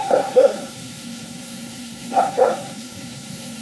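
Dog barking in short bursts: about three quick barks right at the start and two more about two and a half seconds in.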